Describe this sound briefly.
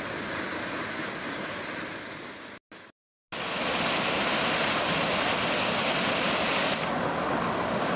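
Waterfall rushing steadily into a rocky pool.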